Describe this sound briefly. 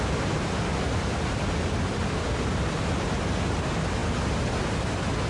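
Godafoss waterfall: a broad curtain of river water plunging over a horseshoe-shaped cliff into a pool, a steady, unbroken rush.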